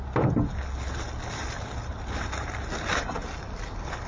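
One sharp knock as the knife's cardboard box is handled, a moment in, then faint crinkling of the clear plastic bag around the knife as it comes out of the box.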